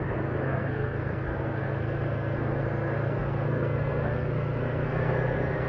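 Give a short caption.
Kawasaki ER-5's parallel-twin engine running steadily under way, with road and wind rush.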